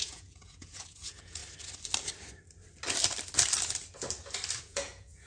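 Crinkling and rustling as baseball cards and their pack packaging are handled, with a few light clicks; busiest from about three seconds in.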